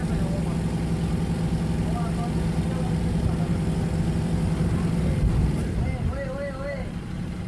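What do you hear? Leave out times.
Water bus's engine running with a steady low drone.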